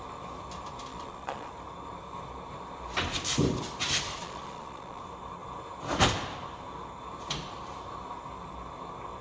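A short rattle of several knocks about three seconds in and one sharp knock about six seconds in as ladders on a rack are handled, over the steady hiss of a propane torch heating a branding iron.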